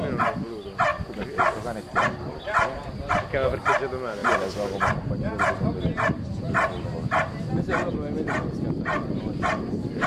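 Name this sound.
dog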